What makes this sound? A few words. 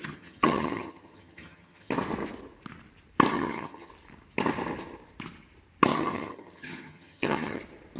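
tennis ball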